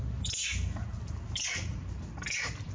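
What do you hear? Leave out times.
Young long-tailed macaque screaming in distress.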